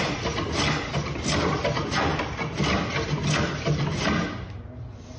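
A hand tool working the edge of an ash tiller blank in repeated strokes, about three every two seconds, that stop about four seconds in.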